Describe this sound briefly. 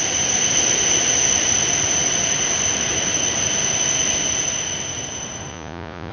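Shinkansen train running along an elevated track.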